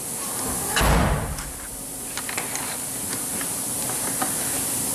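Metal clutch parts being fitted by hand onto a motorcycle engine's mainshaft: a dull thump about a second in, then scattered light clicks, over a steady hiss.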